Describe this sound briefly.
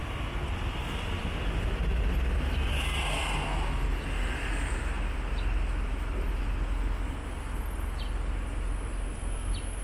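City street ambience with car traffic going by and a steady low rumble.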